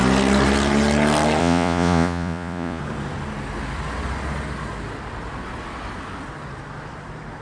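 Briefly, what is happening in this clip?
A road vehicle passing close by.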